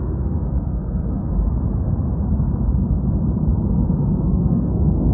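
Distant F/A-18 Hornet twin jet engines making a steady low rumble that grows a little louder about four and a half seconds in.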